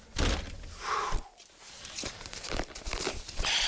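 Knocks and thunks from handling feed buckets and containers: a hard thunk about half a second in, a second sharp knock just before a second and a half, then a string of clicks and rustling.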